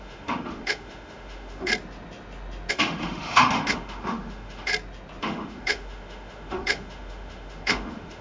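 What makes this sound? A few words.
clock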